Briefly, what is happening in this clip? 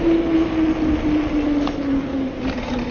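Bicycle coasting downhill.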